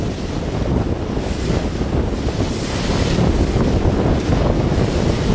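Wind buffeting the microphone aboard a ship under way, over a steady rush of water.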